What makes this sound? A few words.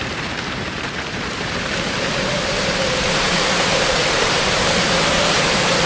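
rain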